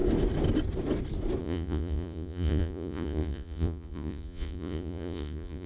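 Pliers gripping and bending over the thin steel rain channel of a Triumph GT6 windscreen frame: a scatter of light metallic clicks and scrapes, with one louder knock a little under two and a half seconds in.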